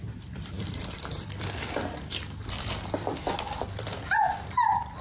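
Small clicks and rustling of handling, then a cat meowing three times near the end, each meow sliding down in pitch and louder than the rest.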